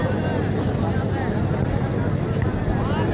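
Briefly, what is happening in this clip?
A large outdoor crowd of spectators murmuring and chattering, many voices overlapping with no single speaker standing out.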